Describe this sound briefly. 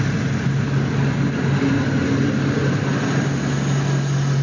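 Regional diesel train pulling out and passing close by: a diesel railcar's engine running steadily under power, with the rolling noise of the coaches on the rails.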